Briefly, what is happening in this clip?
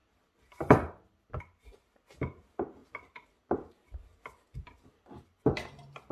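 Wooden rolling pin rolling back and forth over a ball of brioche dough on a floured worktop: a run of irregular short knocks and rubbing scrapes as the pin is pushed, lifted and set down.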